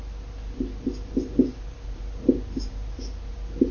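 Marker writing on a whiteboard: about eight short, faint taps and strokes as figures are written.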